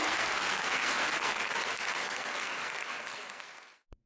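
Theatre audience applauding, the clapping fading away and stopping about four seconds in.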